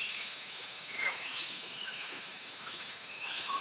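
Tropical forest insects droning: a steady high-pitched whine with fainter pulsing trills beneath it, and a few short sliding calls of other animals scattered through.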